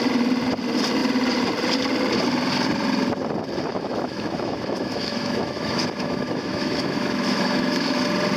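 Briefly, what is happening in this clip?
Motorboat engine running steadily while towing, with water rushing past and wind on the microphone.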